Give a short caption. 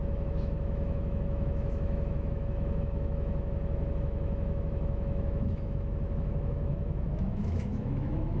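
Cabin noise of a MAZ-206.945 city bus running at a steady speed: a low drivetrain rumble with one steady whine.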